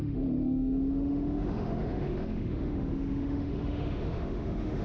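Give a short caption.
2019 Kawasaki Z400's parallel-twin engine through a Leo Vince LV10 slip-on exhaust, idling steadily.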